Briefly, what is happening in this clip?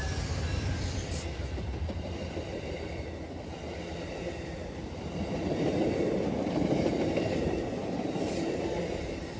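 Amtrak passenger train led by a GE Genesis diesel locomotive approaching and passing close by, its engine a low steady rumble.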